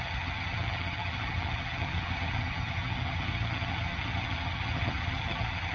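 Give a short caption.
Steady underwater ambient noise heard through a submerged camera: a constant low engine-like hum with a hiss above it, and a few faint clicks.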